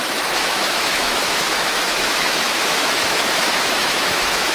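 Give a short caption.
Rain-swollen creek rushing over rocks, a steady wash of water noise.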